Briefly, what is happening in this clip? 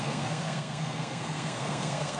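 Freight train of fuel tank wagons hauled by a diesel locomotive rolling past close by, with a steady rumble and wheel clatter.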